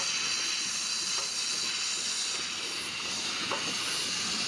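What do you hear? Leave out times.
Restored narrow-gauge Crown steam locomotive hissing steadily, with steam venting around its cylinders as it moves slowly along the track.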